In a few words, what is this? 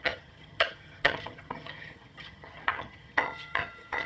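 hand tools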